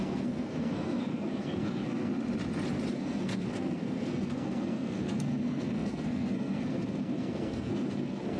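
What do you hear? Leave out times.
Lynton & Lynmouth Cliff Railway car, a water-balanced funicular, running up its steep track: a steady wheel-on-rail rumble with scattered light clicks.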